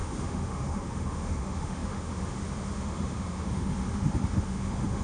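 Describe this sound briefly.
Camping van driving, its engine and road noise heard from inside the cab as a steady low rumble.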